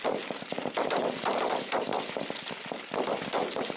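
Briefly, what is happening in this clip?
Many Marine service rifles firing at once along a rifle-range firing line: a dense, irregular stream of overlapping shots that never stops.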